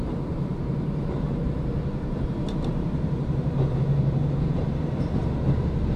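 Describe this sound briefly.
KiHa 40 diesel railcar running, heard from on board.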